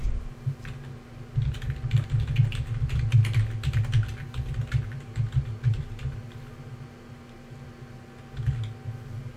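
Typing on a computer keyboard: quick runs of keystrokes in the first half, thinning to scattered keystrokes later.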